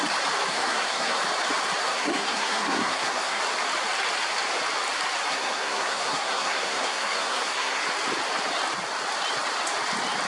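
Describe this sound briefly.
Steady rain falling on shallow open water: an even hiss, with a few soft low thumps scattered through it.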